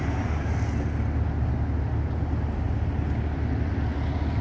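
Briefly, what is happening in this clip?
Emergency vehicles' engines running at idle: a steady low rumble with an even hiss of engine and road noise over it.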